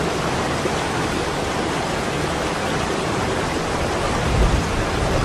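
Waterfall rushing: a steady, even roar of falling water, with a brief low rumble swelling about four and a half seconds in.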